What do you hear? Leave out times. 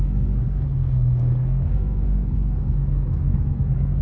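Car engine and road noise heard from inside the cabin while driving on a wet road.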